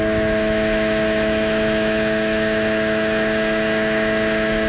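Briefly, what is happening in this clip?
1990 Mercury 25 hp outboard motor running steadily at cruising throttle, a constant hum with several fixed tones, pushing a small aluminium boat along.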